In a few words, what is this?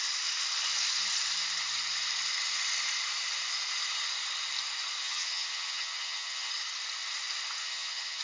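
river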